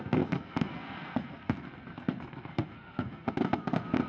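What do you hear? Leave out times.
Aerial fireworks display: a rapid, irregular string of dozens of sharp bangs from shells bursting, over a dense crackling haze that thins out in the later part.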